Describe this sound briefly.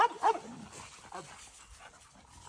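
American Bulldogs barking.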